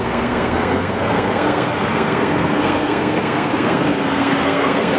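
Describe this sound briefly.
Street traffic: cars and a transit bus driving through an intersection, a steady rush of engines and tyres.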